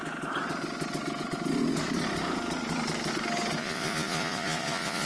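Off-road motorcycle engine idling with a fast, even putter, swelling briefly about two seconds in.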